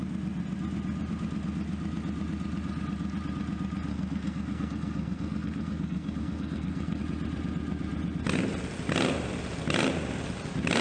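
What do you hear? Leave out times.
2008 Suzuki C50 Boulevard's V-twin engine idling steadily.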